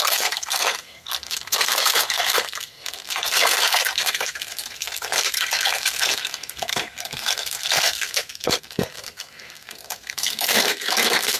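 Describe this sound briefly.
Clear plastic bags crinkling and rustling in irregular bursts as a strip of small zip-lock bags of diamond-painting drills is handled and pulled from a larger plastic bag.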